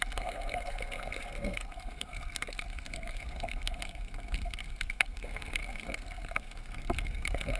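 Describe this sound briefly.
Underwater sound through a GoPro's waterproof housing: a muffled, steady low wash of moving water with many scattered sharp clicks and crackles.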